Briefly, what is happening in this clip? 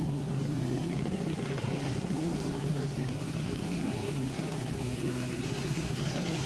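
Motorcycle engine running steadily at idle, with a strong low hum.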